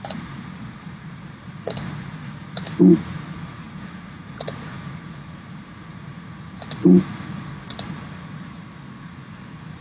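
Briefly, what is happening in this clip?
Computer mouse clicks while working through file save dialogs.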